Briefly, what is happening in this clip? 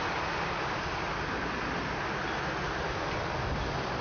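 Boeing 777-300's Rolls-Royce Trent jet engines running at taxi power: a steady jet rumble and hiss.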